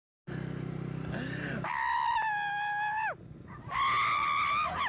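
After a brief silence, a low steady hum, then two long, high-pitched human screams: the first about a second and a half long, breaking downward at its end, the second starting about four seconds in and wavering.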